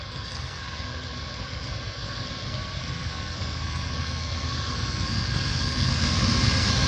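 CSX diesel locomotives at the head of an intermodal freight train, approaching with a steady engine rumble that grows louder throughout.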